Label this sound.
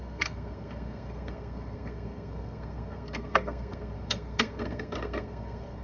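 transmission parts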